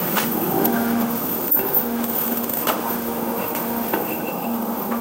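Mountain bike rolling down a dirt forest singletrack: a low steady hum of tyres and drivetrain, with a few sharp knocks from the bike over bumps.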